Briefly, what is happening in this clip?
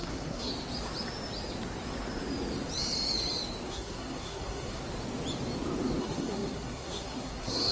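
Birds calling.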